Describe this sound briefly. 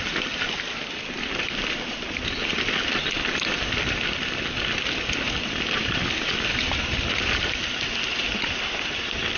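Mountain bike riding over a dirt trail: the tyres crunch and crackle over the ground.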